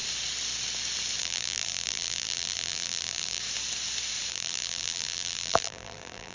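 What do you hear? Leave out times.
Sliced onions sizzling and crackling in hot oil in a nonstick frying pan.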